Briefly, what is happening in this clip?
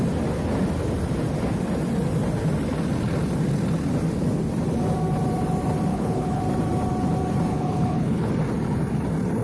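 Metre-gauge diesel train climbing a hill grade: the diesel locomotive's engine running steadily under load together with the train's running noise, heard from an open coach window.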